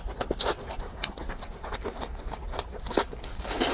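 Close-miked chewing of roast pork and lettuce: irregular wet mouth clicks and small crunches.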